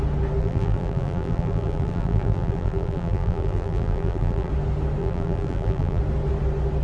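Tugboat's diesel engines running steadily under load while towing, a constant low drone with a few fixed hum tones.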